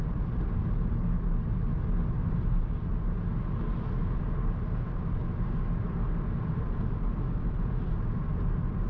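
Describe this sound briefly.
Seat Ibiza 1.0 TSI three-cylinder turbo petrol engine and tyres heard while driving.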